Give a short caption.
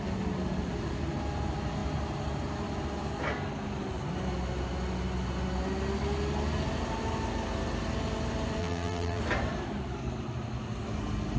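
A digger derrick truck's diesel engine runs steadily, driving the derrick's hydraulics. Whining tones rise and fall as the boom and auger are worked.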